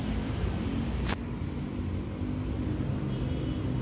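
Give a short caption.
Steady city street traffic.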